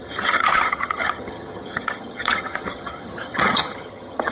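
Blender packaging handled by hand: plastic wrapping crinkling, with a string of short, sharp clicks and crackles, the loudest about three and a half seconds in.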